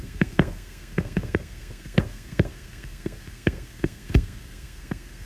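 Stylus tip tapping and clicking on a tablet's glass screen while handwriting: a dozen or so short, sharp taps at irregular intervals.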